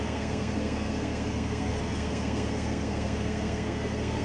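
Steady low hum of an engine-driven electric generator running, with a constant drone and an even rushing noise over it.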